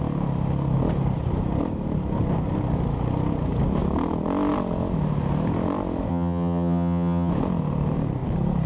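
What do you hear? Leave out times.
Kawasaki KX450F dirt bike's four-stroke single-cylinder engine running under load, its pitch rising and falling as the throttle opens and closes.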